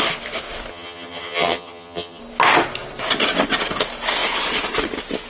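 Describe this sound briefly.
Handling noise from a camping cook kit: a fabric pouch rustling while a stainless steel pot and a gas canister knock and clink against each other and the bench.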